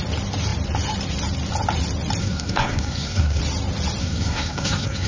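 Plastic spatula scraping and tapping against a nonstick pan while stirring grated coconut and cashews, in irregular light scrapes and ticks with the sharpest tap about two and a half seconds in, over a steady low hum.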